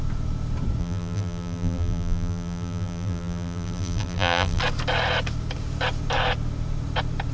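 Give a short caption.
Jeep Wrangler TJ engine running at a low, steady drone while crawling a trail.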